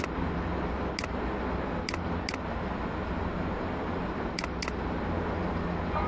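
Computer mouse button clicking: four single clicks in the first three seconds, then a quick double-click a little before five seconds in.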